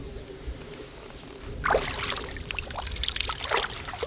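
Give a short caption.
Water splashing and knocking in irregular bursts over a steady low rumble.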